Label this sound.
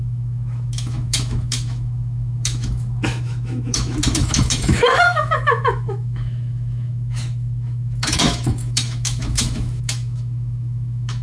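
dog claws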